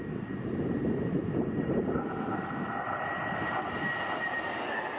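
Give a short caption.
A Nankai 10000 series electric limited express train passes close by.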